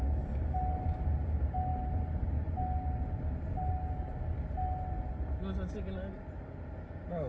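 Car warning chime inside the cabin: a single steady tone repeating once a second, six times, then stopping. Under it runs the low rumble of the moving car.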